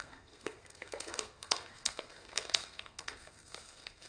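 Crinkling and crackling of a Loacker Tortina wafer's wrapper being handled and unwrapped by hand: a scatter of small, irregular crackles.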